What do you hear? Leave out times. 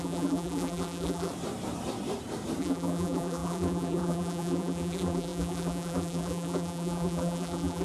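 Steam train at speed behind LNER A4 locomotive 4464 Bittern, heard from the first coach with wind rushing past: a steady rumble and clatter of wheels on rail, with steam hiss.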